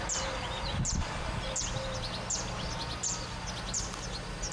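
A small songbird repeating one short, high, falling call note at a steady pace, about once every 0.7 seconds. A low thump about a second in.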